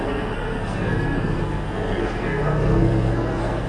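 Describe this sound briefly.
Class 221 Super Voyager's underfloor diesel engines idling at the platform.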